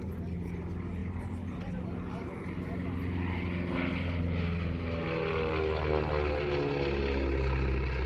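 Twin Pratt & Whitney R-985 radial engines of a Beechcraft E.18S on a low fly past. The drone grows louder as the aircraft comes over about five and a half seconds in, then drops in pitch as it passes and moves away.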